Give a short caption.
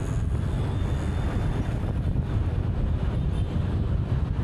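Steady road traffic noise heard from a moving vehicle: a dense low rumble of engines and tyres, with trucks and cars in the neighbouring lanes.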